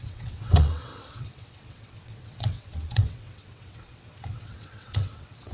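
Steel lock pick and tension wrench clicking and scraping against the pins inside a brass challenge lock cylinder during single-pin picking: about half a dozen sharp ticks at uneven intervals, with faint scratching between them.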